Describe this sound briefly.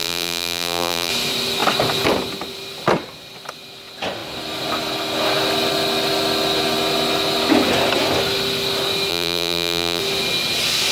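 Steady mechanical hiss and hum of running machinery.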